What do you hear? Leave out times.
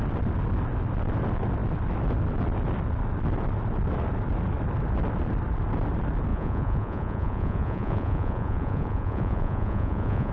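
Motorcycle riding at road speed: a steady, loud rush of wind over the microphone, with the engine running underneath.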